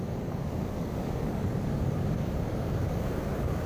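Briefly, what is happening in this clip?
Ocean surf breaking and washing up the beach in a steady rush, with wind blowing across the microphone.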